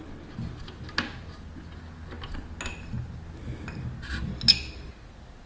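Brake pads with metal backing plates clicking and clinking as they are handled at a motorcycle's front brake caliper and set down on the floor, with a few scattered clicks and one sharper clink just before four and a half seconds in.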